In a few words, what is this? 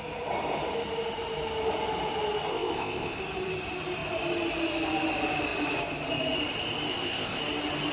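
metro train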